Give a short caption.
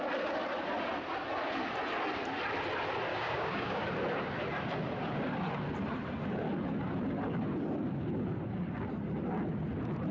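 F-16 fighter jet.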